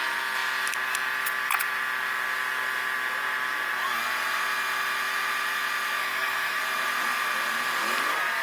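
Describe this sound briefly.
A car engine idling, heard from inside the stopped car and sped up sixfold, so the idle becomes a steady high-pitched buzz.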